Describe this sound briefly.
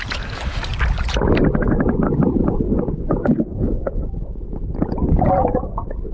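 Wind on the microphone and water moving in the shallows.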